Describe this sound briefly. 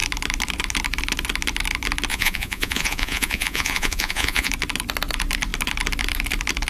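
Fast, continuous typing on a KBD67 Lite R2 custom mechanical keyboard with unlubed Salmon tactile switches and GMK Peaches n Cream keycaps, giving a dense, pretty high-pitched clacking.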